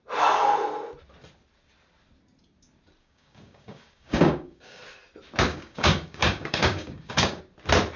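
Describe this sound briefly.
A man's fists thumping against a bathroom door in an angry outburst.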